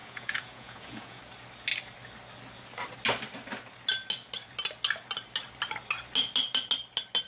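A few separate sharp taps, then a metal spoon beating raw eggs in a ceramic bowl, clinking against the bowl about four times a second from about three and a half seconds in.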